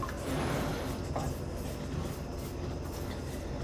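Wooden spoon stirring thick melting cheese fondue in a stainless steel pot, faint scraping with a few light taps against the pot, over a low steady hum.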